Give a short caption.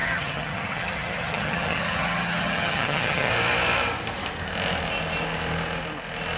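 Street traffic: motor vehicle engines running and passing.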